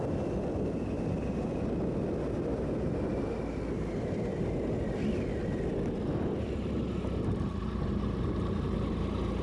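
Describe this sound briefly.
2007 Triumph Sprint ST 1050's inline three-cylinder engine running on the move.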